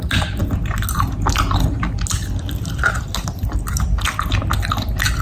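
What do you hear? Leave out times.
Close-miked eating: a person biting and chewing meat off a sweet-and-spicy mutton chop, with many sharp, irregular mouth clicks throughout.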